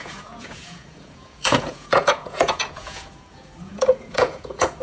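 A long screwdriver working a screw in a plastic air filter housing: a run of sharp, irregular clicks and taps of metal on metal and hard plastic, starting about one and a half seconds in.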